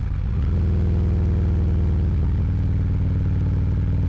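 Harley-Davidson touring motorcycle's V-twin engine running steadily while riding along the road, with a slight shift in its note about two and a half seconds in.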